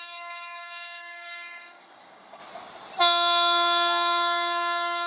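A train horn sounding: a steady blast fades out about one and a half seconds in, then a much louder long blast starts suddenly about three seconds in and holds for nearly three seconds.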